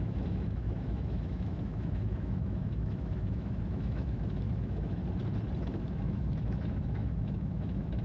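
A vehicle driving fast over a gravel desert plain: a steady low rumble of engine and tyres, with faint scattered ticks of grit.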